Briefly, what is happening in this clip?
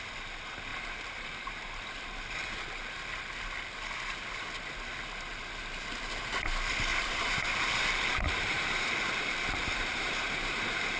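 Fast, flood-swollen river water rushing and splashing around a kayak, heard through a GoPro camera's waterproof housing: a steady rushing noise.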